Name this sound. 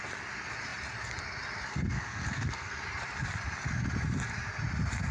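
thunder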